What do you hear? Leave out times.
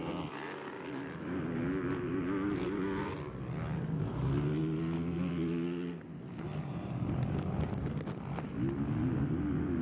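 Motocross bikes racing: several engines revving up and falling back as they ride through the track, the pitch rising and dropping over and over.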